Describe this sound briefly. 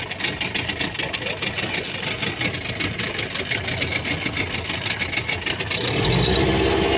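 Small fishing boat's engine running steadily at low speed.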